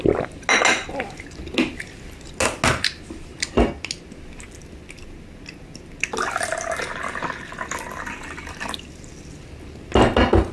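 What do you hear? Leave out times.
Eating utensils clinking and scraping against a dish in a series of sharp clicks.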